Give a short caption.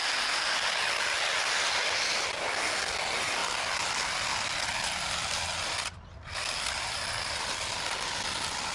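Husqvarna battery-powered pole cutting tool running as it cuts tree branches overhead.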